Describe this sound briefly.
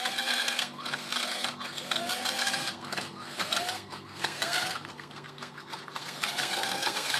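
Small electric drive motor of a home-built robot vacuum, run under Raspberry Pi speed control: a whine that rises each time it spins up, over and over.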